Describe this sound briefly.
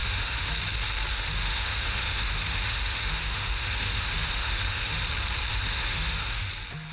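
Motorcycle riding at road speed: the engine running under heavy, steady wind rush on the helmet camera's microphone, loudest in the low rumble.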